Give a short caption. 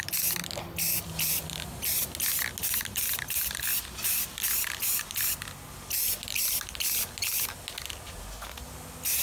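Aerosol spray can of gloss enamel paint hissing in long passes, broken by several brief pauses as the nozzle is let go.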